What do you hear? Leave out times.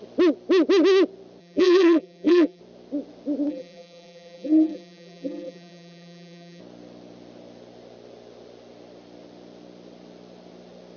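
Great horned owls hooting back and forth in short series of deep hoots.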